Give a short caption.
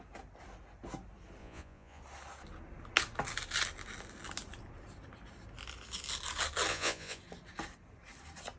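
Paper cups being torn and peeled away from baked oat biscuit cups, in several separate bursts of tearing and crinkling paper.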